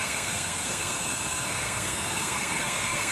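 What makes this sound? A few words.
pressure burner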